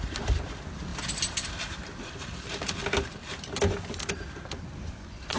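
Solar-panel wires being pulled and tucked behind van wall panelling and plastic trim: handling rustle with scattered clicks and taps, the sharpest about three and a half seconds in.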